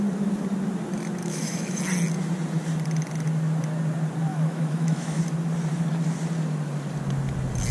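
A small boat's motor running with a steady low hum that slowly sinks in pitch, then drops lower and gets louder near the end. Brief scratchy noises come about two seconds in.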